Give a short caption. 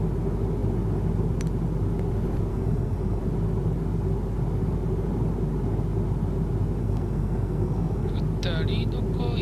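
Steady jet airliner cabin noise in cruise, the low rumble of engines and airflow heard from a window seat.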